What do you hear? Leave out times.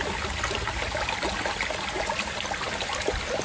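Shallow river water running steadily over and between rocks, with a few sharp clicks.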